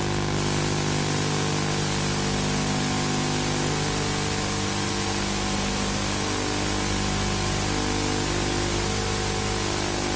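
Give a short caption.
Steady hiss with a low, unchanging hum: the noise floor of an old analog videotape recording, with no hoofbeats or other distinct sounds standing out.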